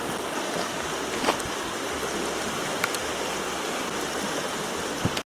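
A mountain river rushing steadily over rapids, with a few faint clicks. The sound cuts off suddenly about five seconds in.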